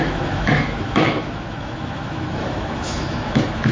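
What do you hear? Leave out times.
Sharp hammer knocks, struck through a wooden block, tapping black end caps onto the legs of a steel-pipe chair frame.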